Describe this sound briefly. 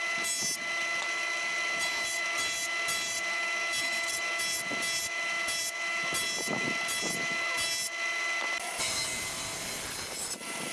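Wooden pallet blocks tumbling out of a container and clattering onto a concrete floor.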